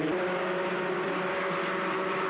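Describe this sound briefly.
Formula Ford 1600 single-seaters racing, their 1600 cc Ford four-cylinder engines held at high revs in a steady, slightly wavering note.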